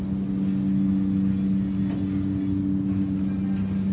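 Steady machine hum from running shop equipment, with a second, higher tone that drops out near the end.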